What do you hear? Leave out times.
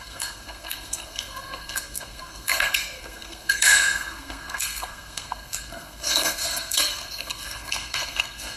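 Cooked Boston lobster shell being cracked and pulled apart by hand, many short sharp crackles and snaps, mixed with chewing.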